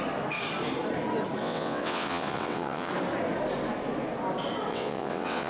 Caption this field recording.
dinner is served in the dining hall at the sanatorium "Gryf", the din of the pottery, dishes, people echoe beautifully on the stone floor. "h2"recorder.